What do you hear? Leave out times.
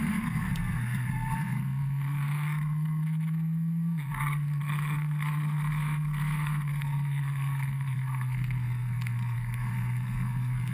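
Yamaha FZ1's inline-four engine running under way.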